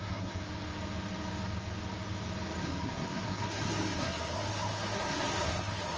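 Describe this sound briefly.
Several BNSF diesel-electric freight locomotives approaching and running past close by, a steady low engine drone with several held tones above it.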